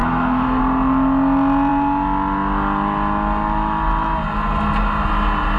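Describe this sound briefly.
Porsche Cayman S flat-six engine at full effort on track, heard from inside the cabin.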